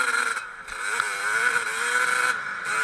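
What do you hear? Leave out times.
1991 KTM 250 ISDT two-stroke dirt bike engine under way, heard from the rider's helmet camera.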